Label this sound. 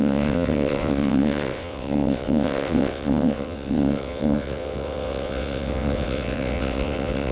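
dirt bike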